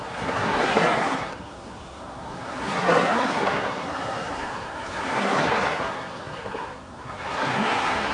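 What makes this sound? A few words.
waves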